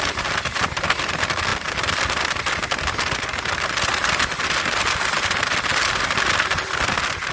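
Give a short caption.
Steady rush of wind through the open window of a moving JR West 115 series electric train, over the train's low running rumble.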